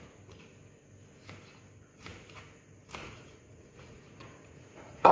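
Knife cutting vegetables on a plastic cutting board: scattered light taps, then one much louder clatter with a short ring about four and a half seconds in.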